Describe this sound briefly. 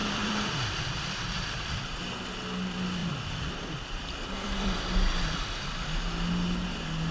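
Personal watercraft (jet ski) engine running at speed, its revs dropping and climbing back several times, over the rush of water and spray against the hull.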